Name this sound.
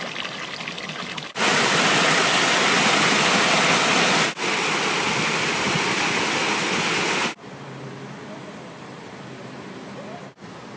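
running water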